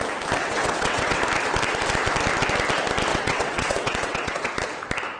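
Audience applauding: a dense run of hand claps that dies away near the end.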